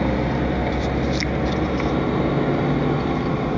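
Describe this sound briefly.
Steady road noise of a moving car heard from inside the cabin: a low engine and tyre rumble at an even level.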